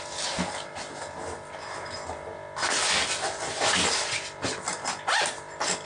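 Zipper of a padded guitar gig bag being drawn open, with the bag's nylon fabric rustling. The first part is quieter handling, and the zipping and rustling grow louder about two and a half seconds in.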